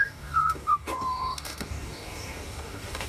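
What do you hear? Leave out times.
A steady low motor drone starts a moment in and keeps going.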